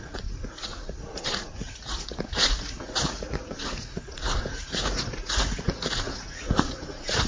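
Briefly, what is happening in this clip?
Footsteps of hikers walking along a forest trail, shoes crunching on dry fallen leaves and loose stones at a steady walking pace.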